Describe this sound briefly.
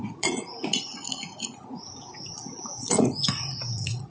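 Metal fork clinking and scraping against a ceramic plate while stuffed bell pepper in sauce is cut and picked up, with scattered soft clicks of close-up eating.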